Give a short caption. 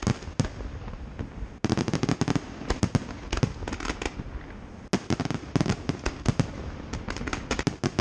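Aerial fireworks display.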